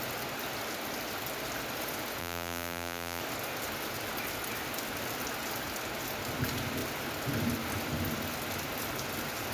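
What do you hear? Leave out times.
Steady rain falling on corrugated metal roofing, with two brief low rumbles of thunder.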